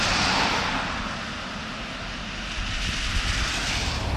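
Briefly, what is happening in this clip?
Heavy diesel trucks driving past on a wet road, engine drone and tyre hiss on the wet pavement. A loaded logging truck goes by first; the sound dips.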